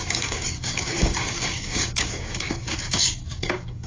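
Cardboard box being opened and handled: its flaps pulled apart and the cardboard scraping and rubbing in short scattered strokes, with one louder scrape a little past three seconds in.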